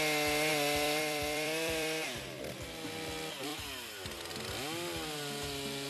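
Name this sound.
chainsaw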